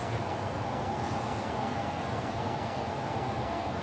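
Steady hum and hiss of a room fan running, with no change throughout.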